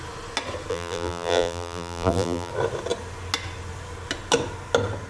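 Beef chunks frying in hot oil in a metal pot, stirred with a steel ladle that clinks and scrapes against the pot about once a second over a steady sizzle.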